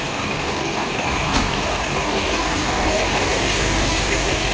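Heavy diesel trucks moving slowly past at close range, their engines running at low revs. A short sharp knock comes about one and a half seconds in, after which the deep engine sound grows louder as a tanker truck goes by.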